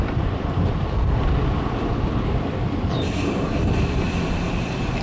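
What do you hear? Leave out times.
Steady rumbling wind and road noise from riding a bicycle on the road, with scattered clicks and knocks.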